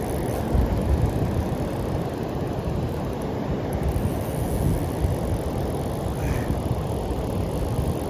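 Steady rushing of river water pouring over a low dam, an even roar with a low rumble.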